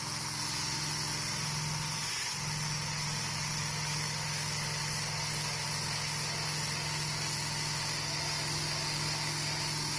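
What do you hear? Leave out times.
Handheld electric power tool with a wire brush attachment running steadily while scrubbing rust and flaky paint off a boat's window frame.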